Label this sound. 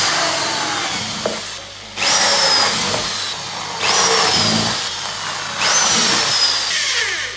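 drill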